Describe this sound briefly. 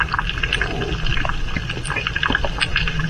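Underwater reef ambience: a scatter of short, sharp clicks and crackles over a low, steady background.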